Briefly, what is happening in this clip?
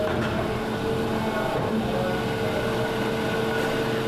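CNC mandrel tube bender running with a steady whine while it bends an exhaust pipe around its die.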